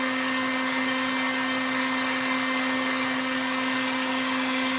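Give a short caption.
A small electric motor running steadily: an even whirring hum with a hiss over it, unchanging throughout.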